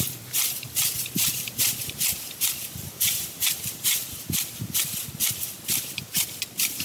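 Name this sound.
shears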